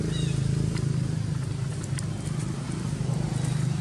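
A steady low engine hum, as from a motor vehicle running nearby, throughout. A brief high squeak comes about a third of a second in, and a few faint clicks follow later.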